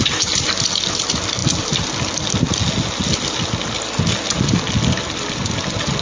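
Two eggs frying in a little oil in a stainless steel kadai on an induction stove: a steady noisy sizzle with irregular crackles and a low rumble underneath.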